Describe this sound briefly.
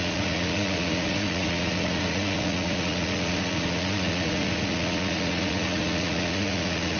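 Steady hum with an even fan hiss from the climate-control unit of an enclosed Ferris wheel cabin.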